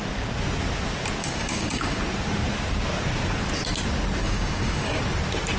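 Laptop keyboard keys pressed by latex-gloved fingers: faint, scattered key taps in small clusters, with pauses between them.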